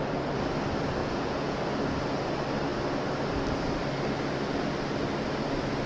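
Steady, even rushing background noise with a faint low hum under it. Two small clicks, one just after the start and a sharper one near the end.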